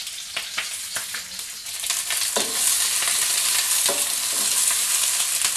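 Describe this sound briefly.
Bell peppers and onions sizzling in hot oil in a wok while a metal wok spatula scrapes and knocks against the pan as they are tossed.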